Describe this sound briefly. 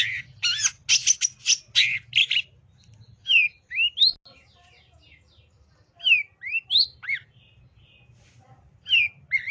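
Long-tailed shrike (cendet) singing.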